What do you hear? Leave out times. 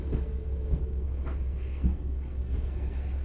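Steady low hum inside a regional train carriage standing at the platform, with a few faint knocks.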